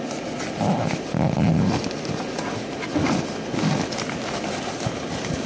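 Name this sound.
blower fan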